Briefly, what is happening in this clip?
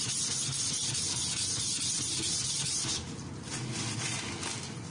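Carbon-steel nakiri blade rubbing on a wet whetstone in its slurry: a steady gritty hiss of sharpening.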